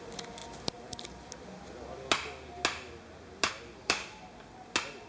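Sharp strikes of a hand tool on the timber of a wooden boat. They begin about two seconds in and come roughly every half second to second, six in all, loosely in pairs.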